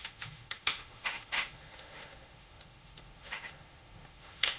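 Metal worm-drive hose clamps on rubber transmission hoses clicking and clinking as the hoses are handled: a sharp click at the start, a few more over the next two seconds, and a quick pair near the end.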